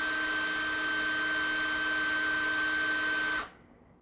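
Cordless drill running at a steady speed, spinning a brushed RC motor armature while a strip of 600-grit sandpaper polishes its copper commutator. The drill stops suddenly about three and a half seconds in.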